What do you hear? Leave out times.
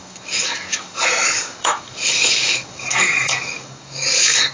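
Hands brushing, rubbing and clapping against each other while signing in sign language: irregular soft rustles with a few sharp taps.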